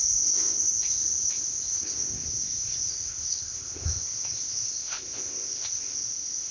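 Steady high-pitched chorus of forest insects, with a couple of faint short chirps about four and a half and five and a half seconds in.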